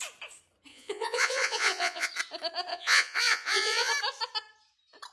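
Blue-fronted Amazon parrot vocalizing excitedly. It begins with quick clicky chatter, then about a second in breaks into a run of loud, wavering, laugh-like calls lasting several seconds.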